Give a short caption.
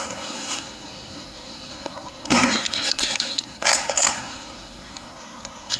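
Swiss Arms Shotgun MS spring-powered airsoft pump shotgun being racked and fired at a target: six sharp mechanical clacks of the pump action and the spring releasing, some in close pairs.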